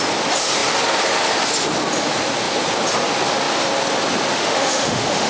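Steady machinery noise of a bottled-water carton packing line and its conveyors running: an even, constant din with faint humming tones and no clear separate strokes.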